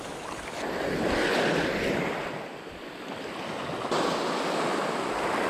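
Small waves washing in over sand in the shallows, swelling about a second in and again around four seconds, with wind on the microphone.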